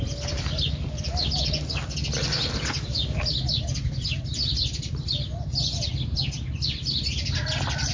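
Small birds chirping, many short high chirps overlapping one another throughout, over a steady low rumble.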